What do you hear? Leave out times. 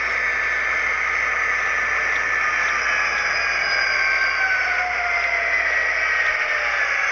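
Sound decoder of a Walthers HO scale EMD SD60 model locomotive playing diesel running sound through its small onboard speaker. The sound is a steady, hissy rumble with whining tones that slowly fall in pitch as the model rolls along.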